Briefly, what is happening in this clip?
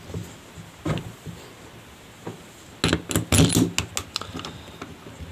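Light clicks and taps of a four-piston brake caliper and its metal adapter bracket being handled and fitted together by hand.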